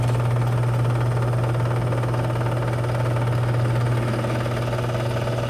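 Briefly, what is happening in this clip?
Drill press motor running with a strong steady hum while the bit drills into aluminium bar stock.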